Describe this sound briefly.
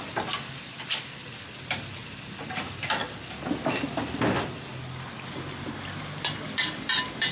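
Sago palm weevil larvae deep-frying in oil in a metal wok: a steady sizzle, with frequent sharp scrapes and clinks as a metal spatula and a wire strainer stir and scoop against the wok.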